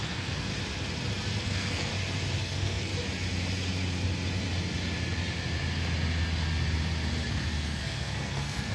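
Steady rumble of a Boeing 737's jet engines as the airliner rolls out on the wet runway after landing, with a low hum underneath.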